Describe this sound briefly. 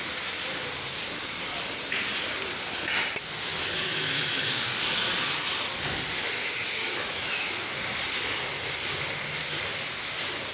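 1894 Hathorn Davey steam pumping engine running with a steady hiss and mechanical clatter.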